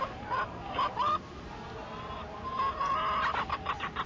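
Chicken-like clucking calls that slide up and down in pitch, turning into a quick run of short clucks about three and a half seconds in.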